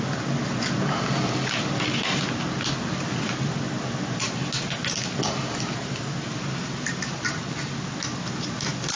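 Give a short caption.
Plastic pry tool clicking and scraping against an iPod Touch as its glued-down LCD is pried up from the frame: faint, irregular small clicks.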